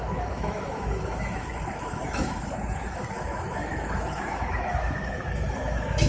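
Idling engines of a fire engine and an ambulance: a low, steady rumble, with two short knocks, one about two and a half seconds in and one near the end.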